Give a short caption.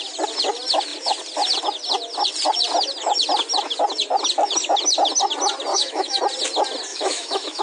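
A brood of chicks peeping in fast, overlapping high chirps while a mother hen clucks.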